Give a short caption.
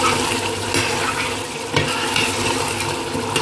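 Chicken curry simmering and sizzling in a stainless steel pot.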